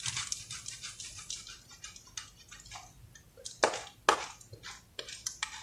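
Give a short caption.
Bar of soap scraped across a handheld metal grater: faint, irregular rasping strokes.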